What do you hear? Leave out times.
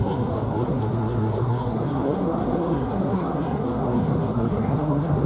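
Distant low rumble of an Airbus A350-900's Rolls-Royce Trent XWB jet engines as the airliner rolls along the runway, growing slightly louder.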